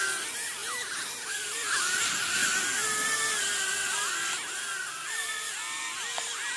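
Small toy drone's electric motors and propellers whining, the pitch swooping up and down quickly and continually.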